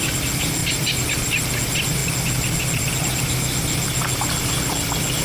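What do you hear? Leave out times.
Night insects calling in a steady, rapidly pulsing high drone, with scattered short chirps and clicks and a steady low hum underneath.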